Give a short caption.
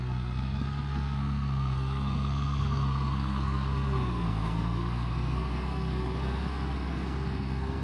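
Kubota M6040SU tractor's diesel engine running steadily under load while pulling a rotavator through wet mud.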